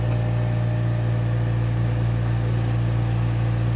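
Portable air conditioner running: a steady low hum with a few faint steady tones above it.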